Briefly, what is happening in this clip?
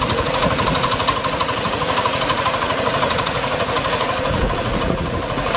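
Small single-cylinder engine of a walk-behind rice and wheat reaper-binder running steadily under load while the machine cuts standing rice, with a fast, even knocking beat.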